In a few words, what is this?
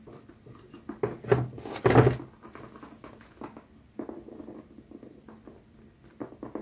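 cockatiel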